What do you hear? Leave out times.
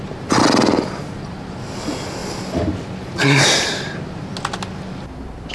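Computer keyboard typing in faint scattered clicks.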